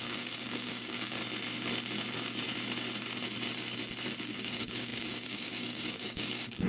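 An old Clark MIG welder's arc welding steel square tubing: a steady, even crackling sizzle that cuts off near the end as the bead is finished.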